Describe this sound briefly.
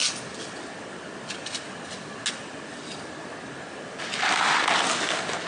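A few faint scattered clicks.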